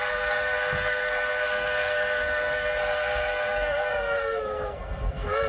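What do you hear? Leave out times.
Klondike Katie, a 1943 Baldwin 2-8-2 steam locomotive, blowing its chime whistle in one very long blast of several notes sounding together, its pitch sagging and rising several times.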